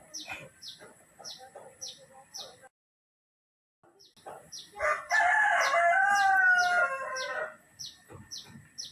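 A rooster crows once, the loudest sound here, for about two and a half seconds starting about five seconds in. Behind it a small bird repeats short, high, falling chirps about twice a second.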